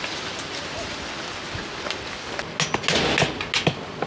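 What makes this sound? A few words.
mortar and pestle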